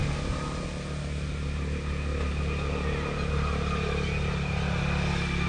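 An engine running steadily at one even pitch.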